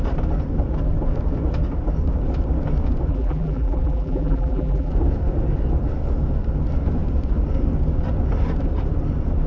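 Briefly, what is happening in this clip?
Steady, loud rumble of a Milan SL velomobile riding at race speed, picked up by a camera mounted on its body, with faint scattered ticks.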